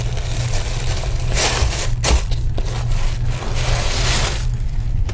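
Crinkling and rustling of plastic stencils and damp coffee-dyed papers being flipped over and pulled apart by hand, in irregular handling noises with one sharp click about two seconds in.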